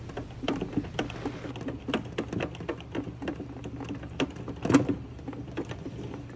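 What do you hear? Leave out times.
Irregular light clicks and taps of a small screwdriver and hands at work inside a plastic-and-metal locker box, driving its mounting screws.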